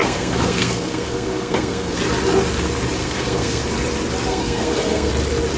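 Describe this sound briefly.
Spinach and meat curry sizzling and simmering in a nonstick frying pan as a wooden spatula stirs and scrapes through it, with a few sharp taps of the spatula against the pan.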